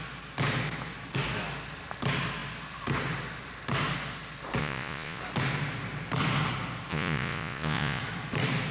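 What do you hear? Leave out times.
A basketball being dribbled on a gym floor.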